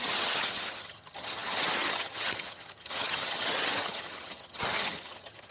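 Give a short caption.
Footsteps crunching through dry leaves, about six slow steps with a short crackling rustle at each one.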